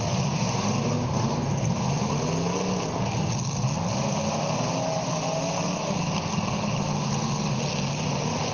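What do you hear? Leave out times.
Several demolition derby cars' engines running and revving together, their pitches rising and falling over one another.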